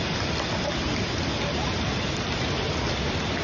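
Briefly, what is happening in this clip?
Hot oil sizzling steadily as battered chicken pieces deep-fry in a pot, with scattered small pops and crackles.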